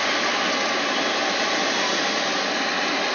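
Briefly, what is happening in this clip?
Boeing 777-300ER's GE90 turbofan engines running at taxi power: a steady high whine over a rushing hum.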